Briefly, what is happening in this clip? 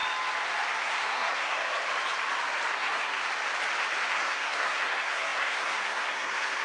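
Large audience applauding steadily, a dense, sustained clapping.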